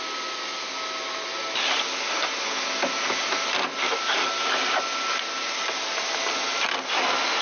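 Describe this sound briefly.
A steady whirring machine noise with a high hum.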